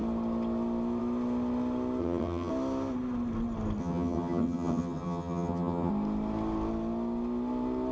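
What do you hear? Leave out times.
Honda S2000's HKS-supercharged four-cylinder engine under hard track driving, heard from inside the cabin.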